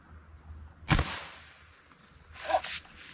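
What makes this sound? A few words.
air rifle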